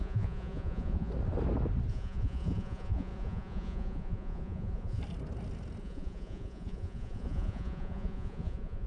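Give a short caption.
Wind buffeting a bicycle-mounted action camera's microphone while riding, a dense low rumble that swells and fades, with the bicycle's running noise underneath.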